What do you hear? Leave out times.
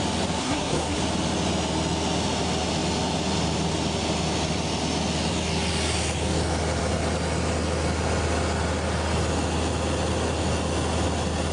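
Cessna 172's piston engine and propeller droning steadily at cruise, with rushing air noise, heard inside the cabin.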